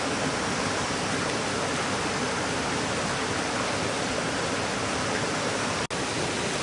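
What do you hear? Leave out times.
A small rocky forest stream running, a steady even rush of water.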